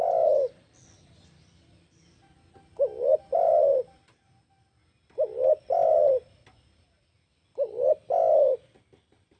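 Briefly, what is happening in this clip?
Spotted dove (tekukur) cooing in a steady series.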